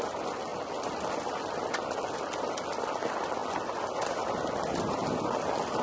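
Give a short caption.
Car tyres rolling over a loose gravel road.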